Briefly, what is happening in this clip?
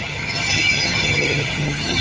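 Passenger coaches rolling past at speed: a steady wheel-on-rail rumble.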